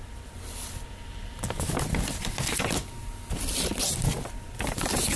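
A glossy paper CD booklet being unfolded and handled, rustling and crinkling in irregular bursts of crackles from about one and a half seconds in.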